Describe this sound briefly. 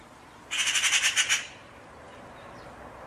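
Magpie chattering.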